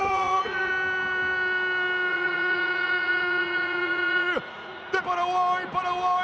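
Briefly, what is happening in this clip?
A football commentator's long drawn-out goal cry.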